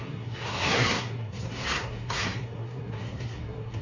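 Putty knife scraping wall putty across a plastered wall: about four rasping strokes, each under a second long, the longest in the first second.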